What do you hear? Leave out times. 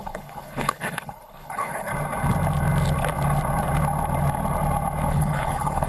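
Dirt bike engines running.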